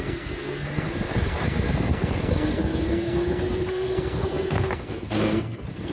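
Go-kart motor running under way on an indoor track, heard from the driver's seat, its pitch rising and then holding. A few sharp knocks come near the end.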